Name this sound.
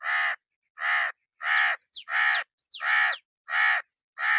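crow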